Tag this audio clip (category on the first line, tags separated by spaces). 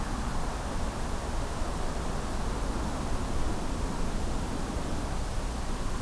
Soundscapes > Nature
alice-holt-forest nature weather-data data-to-sound soundscape modified-soundscape raspberry-pi natural-soundscape artistic-intervention field-recording phenological-recording sound-installation Dendrophone